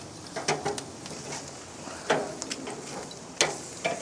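Chicken sizzling on a hot grill grate over lump charcoal, with about five sharp clicks and clanks of metal tongs against the grate as the pieces are picked up and moved.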